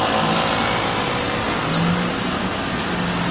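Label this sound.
traffic, siren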